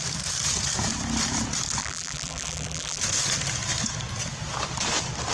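Dry fallen leaves crackling and rustling in quick, irregular crunches as a macaque moves through them, over a low steady rumble.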